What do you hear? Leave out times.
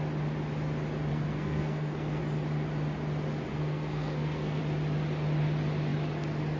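Steady low machine hum: one constant low tone over an even hiss, unchanging throughout.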